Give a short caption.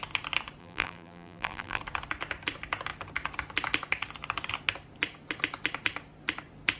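Typing on a Tofu60 custom 60% mechanical keyboard with an FR4 plate, lubed KS-3x47 Black switches and foam-filled case.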